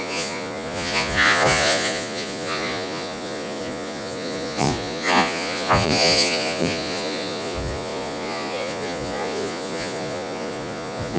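Jollof rice sizzling in its pot as it cooks and is stirred, with three sharp knocks on the pot near the middle.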